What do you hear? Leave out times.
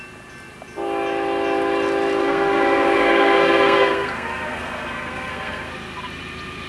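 Approaching freight locomotive's air horn sounding a several-note chord in the grade-crossing pattern: long, long, short, long. This is the warning for a road crossing ahead.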